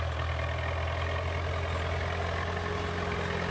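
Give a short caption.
Old tractor's diesel engine running steadily under load while it pulls a harrow through ploughed soil. The sound grows louder as the tractor approaches and comes close.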